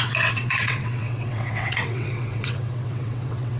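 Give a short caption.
Metal spoon clinking and scraping against a bowl while scooping ice cream.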